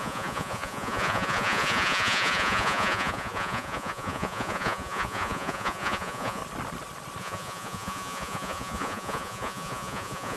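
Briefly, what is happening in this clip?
Small motorboat running at speed: the engine drones under wind buffeting the microphone and water rushing past the hull.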